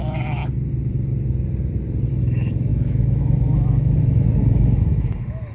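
A lamb bleats at the start, with another short sheep call later, over a steady low engine rumble that grows louder and then fades away about four and a half seconds in.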